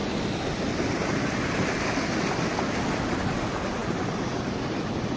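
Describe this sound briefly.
Water rushing over the outflow weir of a spring-fed pond.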